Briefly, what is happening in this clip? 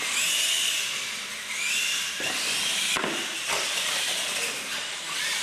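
Electric R/C monster trucks racing across a concrete floor: a high motor and gear whine that rises and falls as they accelerate and ease off, over a steady hiss. A few sharp knocks as the trucks hit the ramps or land.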